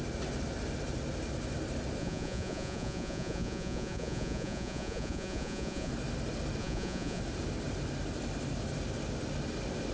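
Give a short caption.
CP class 1400 diesel locomotive's English Electric engine running steadily.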